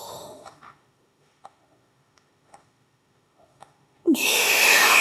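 A man's paced breathing: a breath fading out at the start, a held pause with a few faint clicks, then a long, loud exhale beginning about four seconds in.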